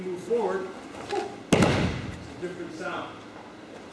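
A thrown aikido partner's body hitting the padded dojo mat in a breakfall, one sharp impact about two seconds in, the loudest sound here, with a man talking before and after it.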